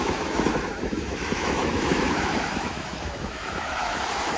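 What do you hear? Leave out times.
Small waves breaking and washing up onto a sandy beach.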